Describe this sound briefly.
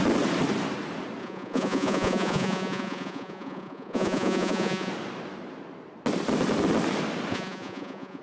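Aerial fireworks shells bursting one after another, about eight sharp bangs that each trail off.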